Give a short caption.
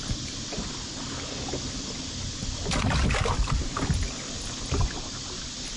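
Water lapping against a small boat's hull, with a few sharp knocks.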